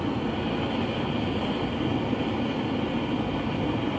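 Hand-held propane torch burning steadily, its flame heating a steel tube and fitting for silver soldering.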